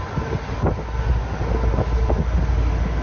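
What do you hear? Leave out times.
NCDOT EMD F59PH locomotive No. 1810, its diesel engine rumbling steadily as the train moves through the station.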